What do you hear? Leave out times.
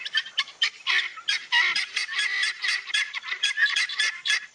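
Helmeted guinea fowl calling.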